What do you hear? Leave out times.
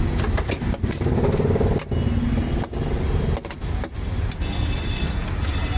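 Busy roadside street ambience: road traffic running with a low rumble, indistinct voices, and scattered sharp clicks and knocks.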